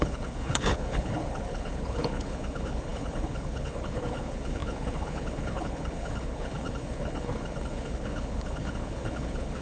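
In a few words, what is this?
ticking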